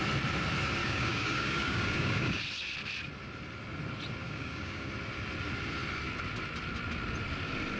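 Polaris Trail Blazer ATV engine running while riding. About three seconds in it drops off sharply, then builds slowly again, and near the end it jumps suddenly back to full level.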